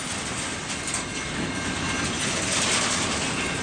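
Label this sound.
freight train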